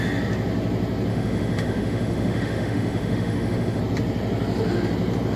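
Steady rain falling, an even hiss with a low, constant rumble underneath and a couple of faint ticks.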